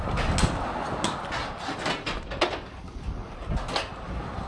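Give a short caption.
Side curtain of a curtainsider trailer being pulled open along its top rail: a continuous sliding, rustling sound from the tarpaulin, with scattered clicks and knocks from its buckles and straps.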